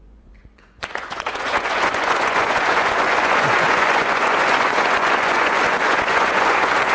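Studio audience applauding. It breaks in suddenly after about a second of near silence, swells over the next second and then goes on steadily, extra strong.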